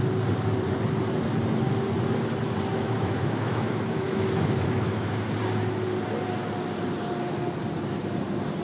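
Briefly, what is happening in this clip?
Staten Island Ferry under way: a steady machinery drone with a hum that wavers slightly in pitch, over a constant rush of water and wind.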